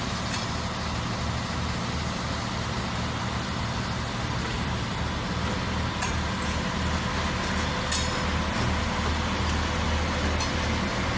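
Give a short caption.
Railbus engine running with a steady low drone as the railbus moves along the track, with a few short sharp clicks.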